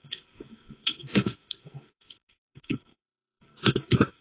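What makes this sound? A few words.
computer clicks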